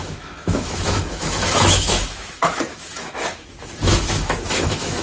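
Rummaging in a shopping bag and handling packaged items: irregular rustling and scuffing with a few sharp clicks.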